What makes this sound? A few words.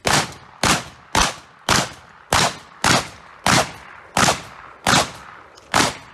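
shotgun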